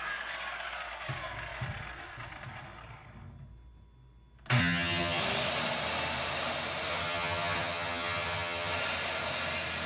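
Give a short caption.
Corded circular saw cutting into a plywood seat.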